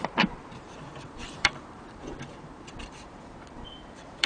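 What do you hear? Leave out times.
Handling noise from an antique wooden Willcox & Gibbs sewing machine case: sharp clicks and short knocks and rubs of the wood and its metal carrying handle as it is gripped and turned over.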